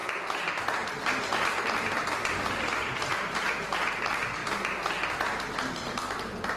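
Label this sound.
applause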